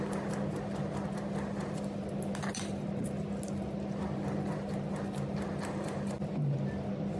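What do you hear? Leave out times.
Metal offset spatula spreading whipped cream on a cake, with occasional sharp clicks as the blade knocks against the cake stand and the bowl of cream, over a steady low hum.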